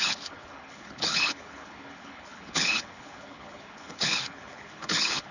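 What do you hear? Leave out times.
A power tool running in five short bursts, each with a brief rising whine, as it spins out the five spring-loaded 10 mm bolts holding the clutch pressure plate on a 2016 Kawasaki KX450F.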